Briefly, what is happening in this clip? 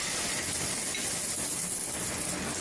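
Corn fritter batter sizzling in hot oil in a wok.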